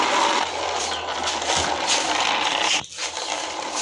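Plastic toy car wheels rolling and scraping along concrete as the toy police car is pushed by hand, with a brief break about two and a half seconds in.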